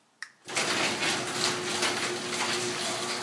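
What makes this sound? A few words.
garage door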